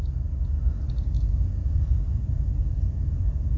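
A steady low background rumble, with a few faint light clicks in the first second and a half from a Swiss Army knife being handled.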